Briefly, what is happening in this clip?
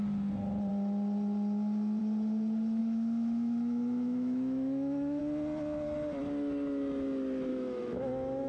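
Yamaha YZF-R6 inline-four engine on a LeoVince full exhaust system, ridden hard: the pitch climbs through several quick upshifts, each a short sharp drop.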